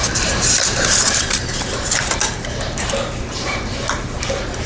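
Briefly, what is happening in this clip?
Scattered sharp clicks and light crackling from a powder blush compact and its packaging being handled and opened.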